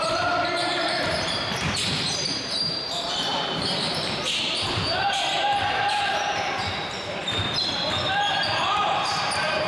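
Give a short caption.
Basketball bouncing on a hardwood gym court during play, amid several drawn-out high squeaks and players' voices, all echoing in the large hall.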